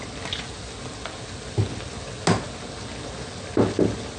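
Chicken giblet stir-fry sizzling in a wok, a steady frying hiss. A few sharp knocks come through it, the loudest about two and a half and four seconds in.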